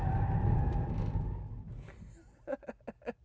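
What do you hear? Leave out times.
Vauxhall Combo van in an emergency stop from about 45 mph.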